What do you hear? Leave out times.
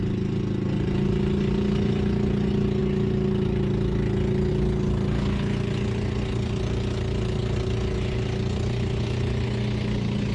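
Engine of a motorised outrigger boat (bangka) running steadily under way, its pitch lifting slightly a couple of times.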